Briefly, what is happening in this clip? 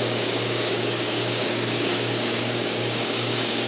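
Gravity-feed spray gun hissing steadily as it sprays paint onto plastic rocker panel covers, over a steady low mechanical hum.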